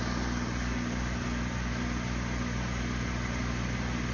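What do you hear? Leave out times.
Compact tractor engine running steadily at a constant speed.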